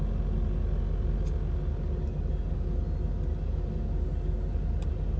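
Steady low rumble heard from inside a stopped car's cabin: a long train passing outside over the car's idling engine.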